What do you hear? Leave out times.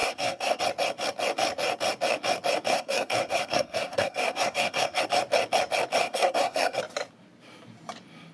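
Small hand hacksaw cutting through a thin metal tube in quick, even back-and-forth strokes.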